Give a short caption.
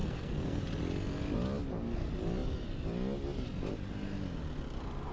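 Dirt bike and ATV engines revving up and down while riding, over heavy wind noise on the microphone.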